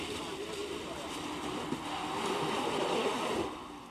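Mitsubishi Pajero engine working hard under load in low-range four-wheel drive, second gear, as the 4x4 crawls up through deep mud with the tyres churning; the sound drops away sharply near the end.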